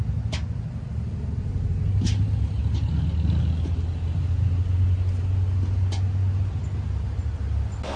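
Low, steady rumble of an engine running nearby, with a few sharp clicks over it.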